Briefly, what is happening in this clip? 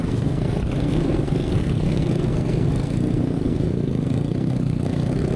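Aveta Ranger Max motorcycle's engine running steadily as the bike is ridden, its pitch rising and falling a little.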